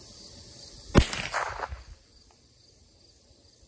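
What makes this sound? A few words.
pistol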